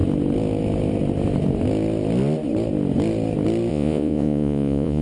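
Honda four-stroke single-cylinder trail bike engine accelerating away, its pitch climbing and then dropping suddenly twice as it shifts up through the gears, with wind rushing on the microphone.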